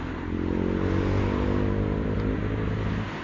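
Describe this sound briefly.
Motor vehicle engines running in passing traffic, their pitch shifting up and down.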